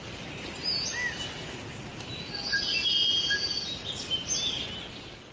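Forest ambience: several birds chirping and giving short whistled calls over a steady background hiss, the calls busiest about halfway through, fading out just before the end.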